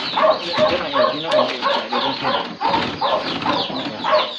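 An animal crying out in rapid short calls, about three a second, without a break.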